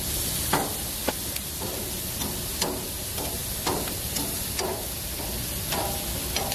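Sliced zucchini, yellow squash and red peppers sizzling on a hot grill grate: a steady hiss with scattered sharp pops and crackles.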